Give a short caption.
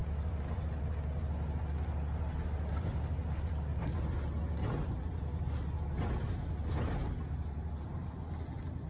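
Bus engine and running noise heard from inside the passenger cabin: a loud, steady low drone.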